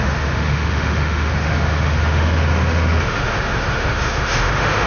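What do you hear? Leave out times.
Heavy diesel engine of earth-moving machinery working.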